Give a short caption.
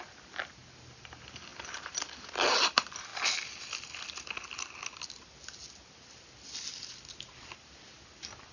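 Hands handling small plastic slime decorations, with intermittent crinkling and rustling noises as gold holographic sequins are scattered onto slime.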